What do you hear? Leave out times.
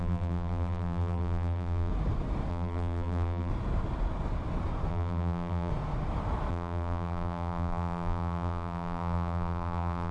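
Honda sport motorcycle engine running under way, heard from the rider's position with steady wind rush over the helmet microphone.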